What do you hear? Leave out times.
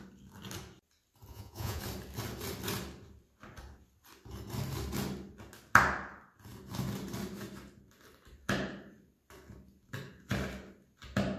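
A long knife cutting through baked lemon cantucci logs on a wooden cutting board.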